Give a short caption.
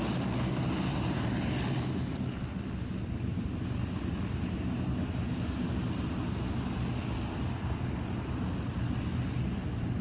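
Dash 8 turboprop airliners running, a steady propeller drone.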